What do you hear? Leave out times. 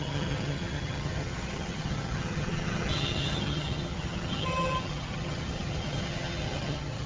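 Busy Indian road traffic: a steady rumble of vehicle engines and tyres, with vehicle horns honking again and again, some short toots and some longer blasts.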